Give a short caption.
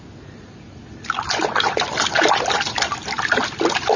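A hand swishing and sloshing through muddy water in a plastic tub to wash a toy animal figure.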